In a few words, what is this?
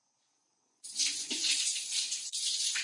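water tap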